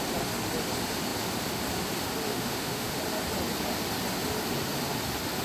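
Waterfall pouring down a rock face into a plunge pool: a steady, even rush of falling water.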